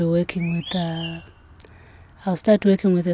Lupane, Zimbabwe - “I like to develop something from nothing…”
We are sitting with Thembi in the shade of her new home, while a merciless midday-sun is burning over the quiet Lupane bush-land… our brief recording is a follow up on a longer interview, we recorded almost exactly a year ago, 29 Oct 2012, when Thembi was still based at Amakhosi Cultural Centre. “I like to develop something from nothing…” she tells us looking at her present homestead and the work she imagines to do here. She wants to continue sharing her skills and knowledge of the African dances with the women and children in this rural district of Zimbabwe, beginning with the pupils in local Primary Schools. Her aim is to set up a cultural centre here in the bush of Lupane…
October 2013